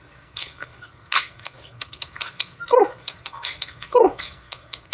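Light clicks and scuffs of footsteps on a concrete path. Twice, about three and four seconds in, an animal gives a short call that falls in pitch.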